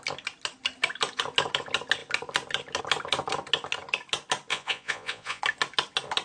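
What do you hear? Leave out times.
Raw eggs being beaten by hand in a ceramic bowl.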